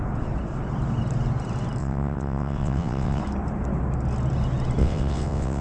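Bow-mounted electric trolling motor running with a steady low hum, with a single light knock about four and a half seconds in.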